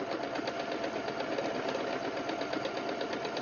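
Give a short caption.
Pfaff Ambition 610 sewing machine running steadily, sewing a decorative loop-the-loop quilting stitch, with a rapid, even ticking of the needle mechanism.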